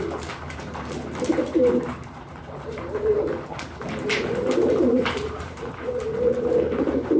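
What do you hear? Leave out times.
A flock of domestic pigeons cooing continuously, with overlapping coos throughout. Many sharp clicks run over the cooing: beaks pecking grain from a plastic feeding tray.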